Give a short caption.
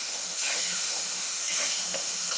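Jengkol (dogfruit) slices sizzling as they fry in hot oil in a wok, a steady hiss, with a metal spatula clinking and scraping against the pan several times as they are stirred.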